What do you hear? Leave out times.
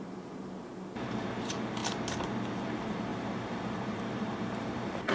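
Filled plastic milk-tea bottles handled and set down on a wooden counter.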